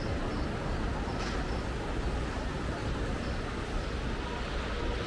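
Busy city street ambience: a steady low rumble of traffic with scattered voices of people walking by, and a short clack about one and a half seconds in.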